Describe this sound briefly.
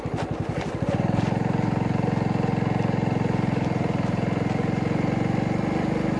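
Motorcycle engine running under way, with a steady pulsing note.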